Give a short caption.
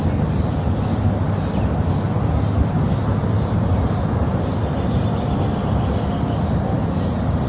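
Steady outdoor ambient noise: a low rumble with a faint high hiss.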